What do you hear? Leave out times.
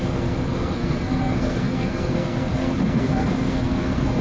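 Inside a Metrolink commuter train at speed: the steady running rumble of the coach and its wheels on the rails.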